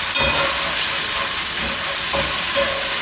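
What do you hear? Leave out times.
Minced onion and garlic sizzling in hot oil in a frying pan while being stirred.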